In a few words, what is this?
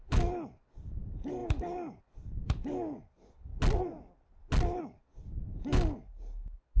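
punches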